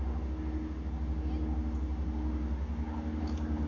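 A steady low machine hum, holding the same pitch throughout.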